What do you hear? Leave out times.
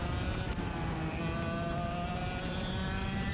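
IAME X30 125cc two-stroke kart engine at racing speed.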